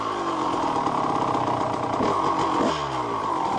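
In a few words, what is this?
motorcycle engine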